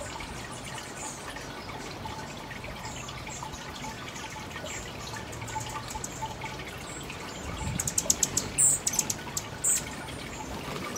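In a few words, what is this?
hummingbird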